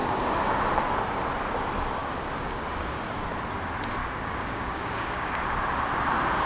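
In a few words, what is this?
tram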